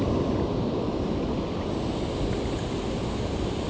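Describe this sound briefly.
Steady rushing of water discharging from a dam spillway's outlet gates, mixed with wind on the microphone.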